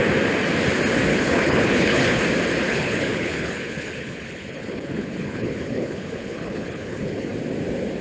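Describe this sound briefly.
Wind rushing over the microphone on the open top deck of a ship at sea, swelling and easing in long gusts, with a couple of quieter lulls.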